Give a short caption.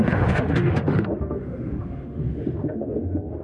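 Scuba diver breathing through a regulator, heard underwater through the camera housing.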